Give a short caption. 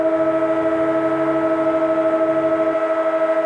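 Ship's deck crane machinery running with a loud, steady whine of several held tones as the crane slews.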